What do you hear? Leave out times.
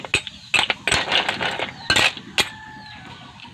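Mixed sea shells (clams, cockles and snails) clattering against each other and against a metal wok as they are stirred with a ladle.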